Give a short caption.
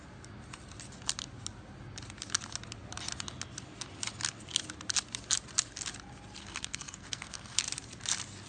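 Sealed plastic-and-paper wrapper of a disposable syringe crinkling and tearing as it is opened by hand.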